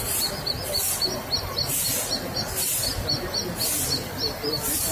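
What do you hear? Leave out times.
Outdoor wildlife chirping: a fast, steady run of short high-pitched notes.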